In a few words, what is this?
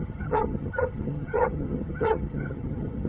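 dog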